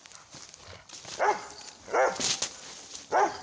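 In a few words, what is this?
dog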